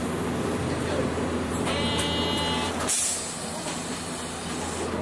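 Inside a Hiroshima Electric Railway 800-series tram, a steady low hum from the car's equipment. Near the middle a buzzer sounds for about a second, then a sharp hiss of compressed air follows at once.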